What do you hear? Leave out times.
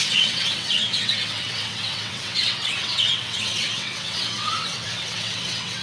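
Budgerigars chattering: a continual stream of high chirps and warbles, busier in stretches, over a steady low hum.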